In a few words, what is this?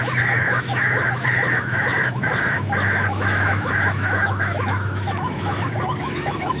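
waterhen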